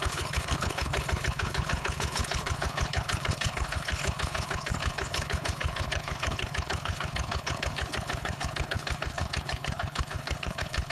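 Walking tractor's single-cylinder diesel engine running steadily under load while pulling a disc plough, with a fast, even chugging beat.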